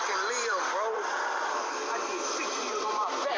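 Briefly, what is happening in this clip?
Indistinct talking over steady roadside traffic noise, heard through a police body camera's microphone.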